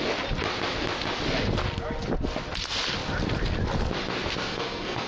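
AR-15 rifle shots in a match string: about a dozen sharp cracks at irregular spacing, some in quick pairs, over a steady background hiss.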